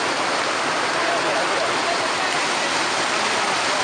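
Shallow mountain river rushing steadily over a rocky bed and around boulders in small cascades.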